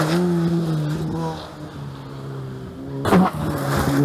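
Rally car engines running as two cars in turn take a tarmac bend, one engine note following another. A single loud, sharp bang cracks out about three seconds in.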